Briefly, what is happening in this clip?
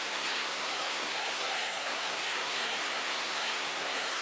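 Heavy rain pouring steadily onto a pond's water surface, a dense even hiss of splashing drops.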